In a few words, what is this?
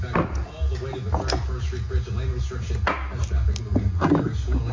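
knocks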